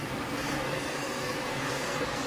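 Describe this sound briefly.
Steady cockpit noise of a small aircraft in flight: a constant drone with a thin high tone that slowly wavers up and down.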